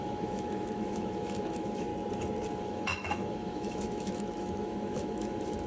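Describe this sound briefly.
Blower motor of a K&N Air Flow Demonstrator running steadily with a constant whine.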